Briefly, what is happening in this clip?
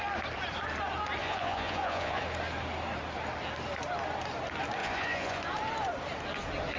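Voices of many people talking and calling out across an outdoor athletics field, with no single speaker close to the microphone.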